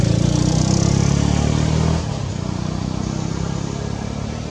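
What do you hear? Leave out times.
A motor vehicle engine passing by.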